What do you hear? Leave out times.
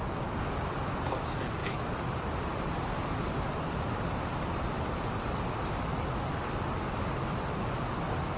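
NASA Space Launch System five-segment solid rocket booster firing in a static test: a steady, unbroken rushing noise spread from deep to high pitches, holding an even level throughout.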